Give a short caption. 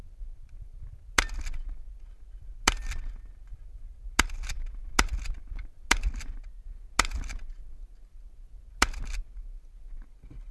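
Shotgun firing birdshot: seven sharp shots.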